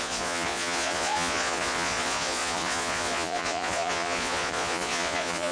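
Audience applauding steadily, with a few short bursts of laughter rising through the clapping.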